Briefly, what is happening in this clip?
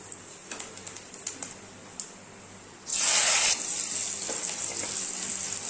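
Tempering of whole spices and chopped onion hitting hot oil in a pan.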